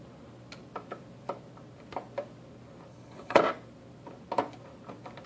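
Screwdriver working the screws out of an access point's metal case: a string of sharp metallic clicks and clinks, the loudest a little past halfway and another strong one about a second later.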